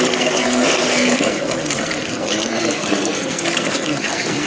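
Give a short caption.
Small waves lapping and splashing against a boat on choppy lake water.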